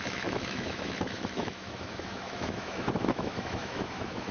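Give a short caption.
Wind rushing over the microphone, mixed with the engine and road noise of an open Ford Model T at highway speed.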